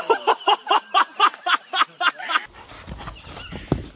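A person laughing hard in rapid, even pulses, about four a second, for the first two and a half seconds. Then a horse's hooves thudding on dirt, with one sharp thump near the end.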